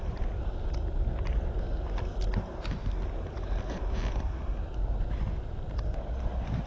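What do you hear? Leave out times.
Wind buffeting the microphone, a steady low rumble, with scattered faint clicks.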